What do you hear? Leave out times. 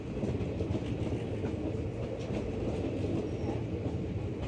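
Indian Railways passenger coaches passing close by at speed: a steady rush of wheels on rail with a fast clickety-clack over the rail joints.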